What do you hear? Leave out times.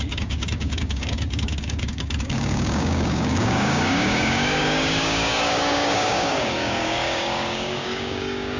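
Chevrolet stock car's V8 idling with a rapid, choppy open-exhaust beat.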